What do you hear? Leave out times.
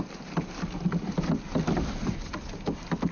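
Clattering and knocking of scrap items being handled and packed into a plastic wheeled trash cart: an irregular run of knocks and rattles.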